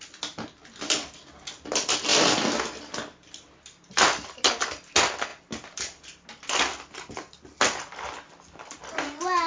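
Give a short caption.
Beyblade spinning tops launched onto a clear plastic tub lid, spinning and clattering against the plastic with many sharp clicks and knocks.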